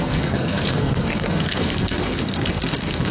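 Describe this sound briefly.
Dense crackling rustle of a handheld phone's microphone being jostled and buffeted while walking, with a steady low rumble underneath.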